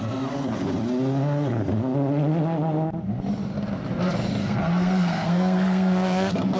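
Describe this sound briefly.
Rally car engines at full throttle on a dirt stage. A car approaches with its engine revving, dipping in pitch at each lift and gear change. After a break, another car passes close by, its engine note stepping up through the gears, with tyres scrabbling on the loose dirt.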